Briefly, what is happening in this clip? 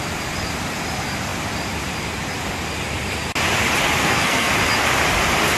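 Steady rushing of a rocky forest stream and small waterfall cascading in white water.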